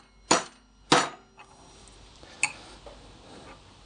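Hammer striking the steel quill of a Grizzly G7945 drill press to drive a spindle bearing into it: three sharp metallic blows about half a second apart with a brief ring after each, then a pause with a lighter clink a little after the middle.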